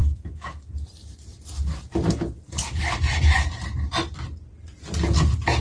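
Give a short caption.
A kitchen knife cutting between the bones of a rack of cooked pork ribs, scraping and knocking on a wooden cutting board.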